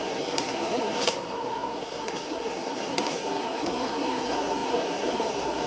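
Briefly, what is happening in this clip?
TIG welding arc running with a steady high-pitched buzz over a hiss, broken by a few sharp crackles.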